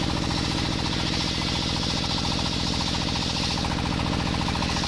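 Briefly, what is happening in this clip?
Engine-driven table saw: a stationary engine runs steadily, turning the circular blade by belt.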